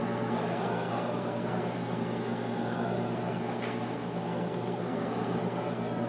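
A steady low mechanical hum, with faint voices in the background.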